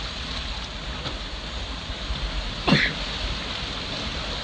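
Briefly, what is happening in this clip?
Wind buffeting the microphone over the steady wash of ocean surf against the lava cliff below.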